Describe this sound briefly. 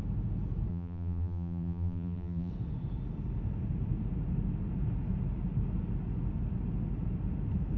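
Low road and engine rumble heard from inside a moving car.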